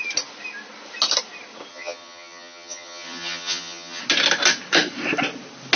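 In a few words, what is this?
metal tools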